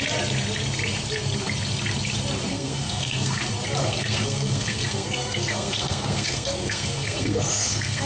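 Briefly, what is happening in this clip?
Tap water running into a stainless steel sink and splashing over a gutted sardine as it is rinsed by hand.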